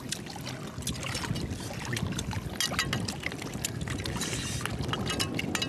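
Oyster shells clicking and crackling on a wet oyster bed: frequent small, sharp clicks over a steady low rumble.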